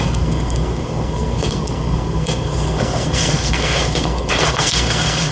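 Sticker sheets and planner paper being handled as stickers are peeled and placed: faint rustling with a few light clicks and taps, the loudest about four and a half seconds in.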